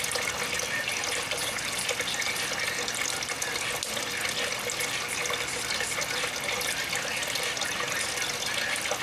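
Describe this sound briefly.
Water running steadily from a sink tap.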